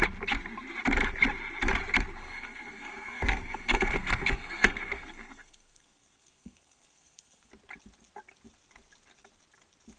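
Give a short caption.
Sound heard underwater.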